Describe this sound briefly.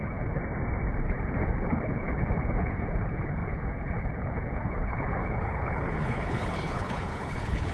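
Small waves washing in and running up a sandy beach in the shallows, with wind buffeting the microphone.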